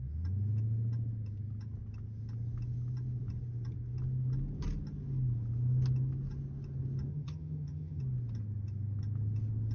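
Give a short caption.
Dodge Charger Scat Pack's 392 HEMI V8, heard from inside the cabin at low town speeds.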